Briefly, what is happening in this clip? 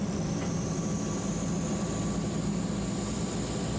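A JCB 3DX backhoe loader's diesel engine running loudly and steadily close up while the machine works.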